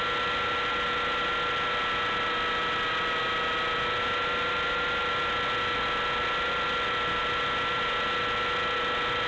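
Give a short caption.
T-Rex 600 RC helicopter in flight, picked up by a camera mounted on the helicopter itself: a loud, steady mechanical whine with two held pitches that waver slightly as the throttle and rotor load shift.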